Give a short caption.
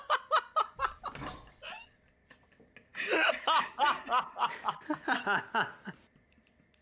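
A person laughing hard in fits: two long bouts of rapid breathy laughs, a short pause.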